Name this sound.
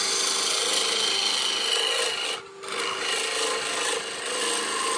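wood lathe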